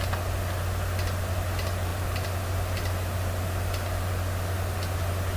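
Steady low hum with faint, irregular mouse clicks about once a second as graphics are drawn on screen with the mouse.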